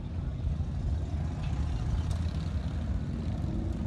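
Steady low engine rumble of motor vehicles running.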